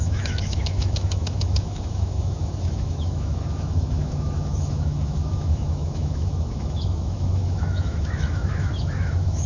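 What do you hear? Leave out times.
Peafowl pecking feed off a concrete driveway: quick runs of sharp beak taps, several times, with short soft bird calls in between over a steady low rumble.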